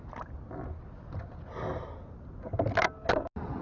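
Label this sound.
fish splash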